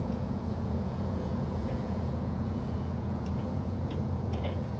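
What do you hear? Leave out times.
Hyundai crawler excavator's diesel engine running steadily.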